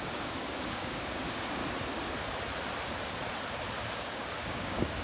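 Ocean surf breaking and washing over rocks: a steady rush of noise, with wind on the microphone. A brief bump comes at the start and a few more come near the end.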